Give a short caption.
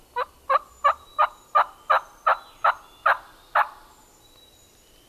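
Turkey yelping.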